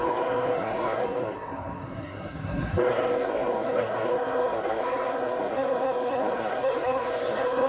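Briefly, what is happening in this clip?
Freight train approaching with a steady low rumble, led by a CSX GE ET44AC-H locomotive.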